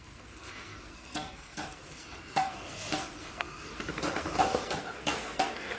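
Adult Rottweiler and puppies playing rough on grass: scattered short, sharp noises, coming thickest about four and a half seconds in.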